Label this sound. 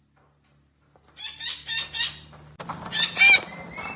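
parakeet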